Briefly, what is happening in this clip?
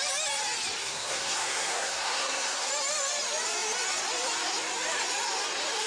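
Several nitro RC buggy engines running at once, buzzing and revving, their whines constantly rising and falling in pitch as the cars accelerate and brake.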